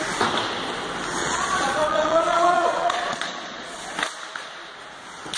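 Ice hockey play in a rink: distant shouting voices, then two sharp knocks from sticks and puck, about four seconds in and again near the end.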